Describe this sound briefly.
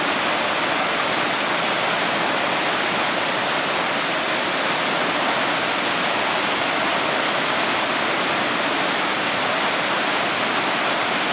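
Whitewater river rapids rushing steadily, an even wash of churning water with no break.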